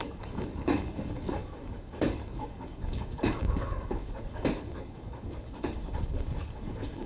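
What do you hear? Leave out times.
Belgian Malinois dogs shifting about in a kennel cage: claws clicking and scraping on a plastic slatted floor, with irregular sharp taps scattered throughout.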